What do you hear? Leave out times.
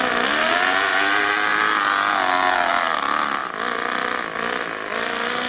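Toyan FS-L200 two-cylinder four-stroke nitro model engine running as the RC car drives, its pitch rising and falling with the throttle. The owner says it is still running a little rich.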